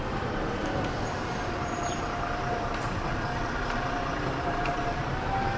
Rijeka, Pigeons Invasion - Rijeka, Pigeon Invasion